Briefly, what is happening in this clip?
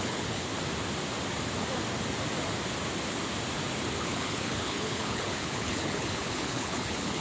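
Steady rushing of a cold lahar flood, a fast muddy volcanic debris flow pouring over a rocky riverbed.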